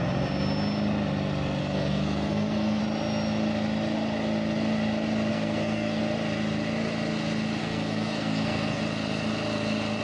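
Diesel Chevrolet Silverado pickup's engine at full throttle under heavy load, pulling a weight-transfer sled. The revs climb to a high, steady pitch and hold there, then drop away near the end as the driver lets off.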